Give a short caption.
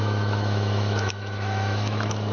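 Grapple truck's engine and hydraulic loader running under load, a steady hum as the knuckle-boom grapple lifts a bundle of brush and swings it over the truck body.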